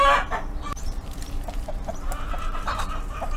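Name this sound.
rooster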